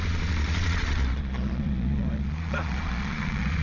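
KTM adventure motorcycle's engine idling steadily, a constant low note under the talk.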